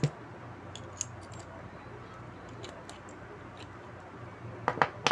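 Light metal clicks and taps from aluminium chain-tensioner parts and a small screw being handled and fitted by hand. Scattered single clicks come through, with a cluster of three louder knocks about four and a half seconds in.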